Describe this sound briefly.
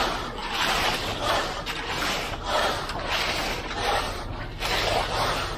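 Long straightedge screed board being sawed back and forth across wet concrete.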